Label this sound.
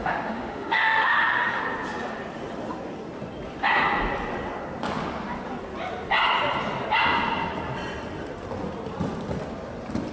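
dog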